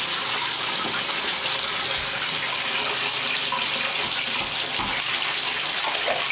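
Bathtub faucet running: a steady stream of water pouring from the spout into a filled tub.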